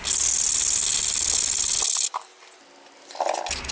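A knife whittling a white PVC-board fish-lure blank, heard as a fast, steady, high-pitched hissing scrape of shavings being cut. The scraping stops about two seconds in and is followed by quieter handling sounds near the end.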